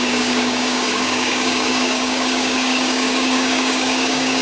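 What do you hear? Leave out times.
Ninja countertop blender running continuously at speed, pureeing boiled sorrel flowers with some of their cooking liquid: a loud, steady motor whine whose hum creeps slightly up in pitch.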